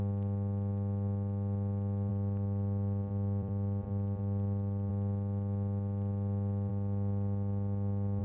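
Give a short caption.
Steady, unchanging electrical hum with nothing else: the blank soundtrack of silent film footage.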